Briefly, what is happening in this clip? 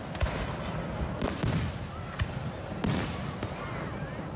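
Aerial firework shells bursting overhead.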